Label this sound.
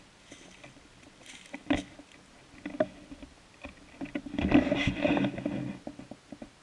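footsteps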